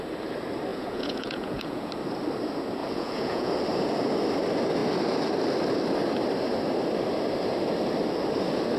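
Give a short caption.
Surf breaking and water rushing around a sea kayak, with wind on the microphone.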